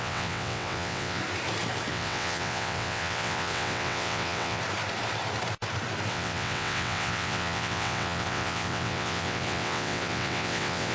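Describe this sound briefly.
OO gauge model trains running on the layout.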